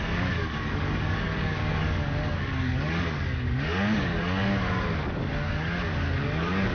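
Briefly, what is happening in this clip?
Vintage snowmobile engine running under way, its revs rising and falling again and again, over a steady rush of noise.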